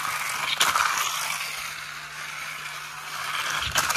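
Battery-powered light-up toy car running along a flexible plastic track: a steady high whir and rattle from its small motor and wheels, with a click about a second in and a quick clatter of clicks near the end as it runs up over a bump in the track.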